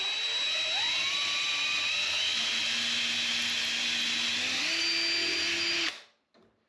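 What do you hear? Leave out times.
Cordless drill boring a handle hole through a cabinet-hardware jig's guide bushing into a wooden drawer front.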